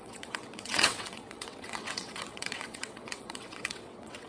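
Plastic snack bag crinkling as it is handled, with one louder rustle about a second in and scattered small crackles after.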